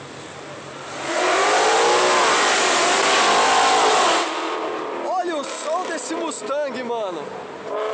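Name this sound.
car engine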